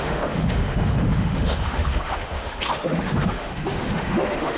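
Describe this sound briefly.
Water splashing and lapping around a kayak under way on a river, with irregular small splashes throughout.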